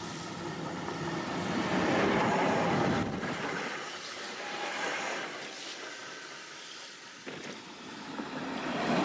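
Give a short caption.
Electric trams running on street track.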